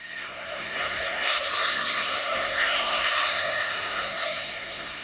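Small nitro engines of 1/8-scale radio-controlled on-road racing cars running at high revs, with a high-pitched whine that swoops up and down as they accelerate and brake, several cars at once.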